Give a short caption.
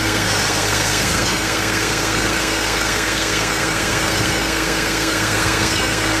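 Trailer-mounted concrete pump running steadily with a constant machine hum.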